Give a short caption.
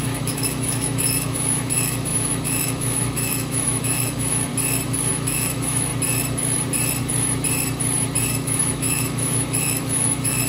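Epilog Fusion M2 40 laser cutter raster-engraving wood: a steady machine hum.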